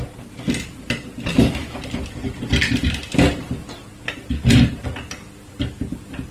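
Plastic clamps of a PCB holder being slid along its metal rail and adjusted by hand, giving scattered clicks and light knocks. The louder knocks come about one and a half, three and four and a half seconds in, as a small circuit board is fitted into the holder.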